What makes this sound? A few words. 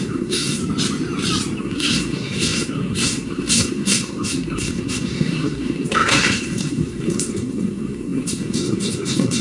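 safety razor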